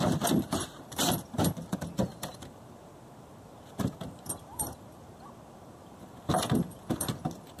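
Dog collar tags jingling with light clicks in three short bursts as the dogs move about: one near the start, a shorter one about halfway, and one near the end.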